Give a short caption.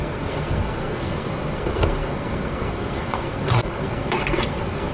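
A few light knocks and clinks of a blender jar and its lid being handled, over a faint steady hum.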